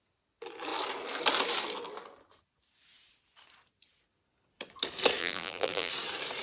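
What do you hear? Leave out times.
Small die-cast metal toy cars rolling and rattling down a plastic spiral ramp.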